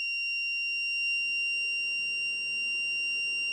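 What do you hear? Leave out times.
AMD FirePro V7900 graphics card sounding one loud, continuous, high-pitched beep.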